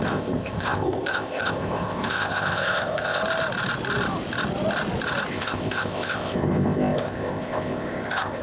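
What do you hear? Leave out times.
Excited shouting and whooping from people on a boat watching a surfer ride a huge barreling wave, over a steady rush of wind and water. A rapid chattering pulse comes and goes in the background.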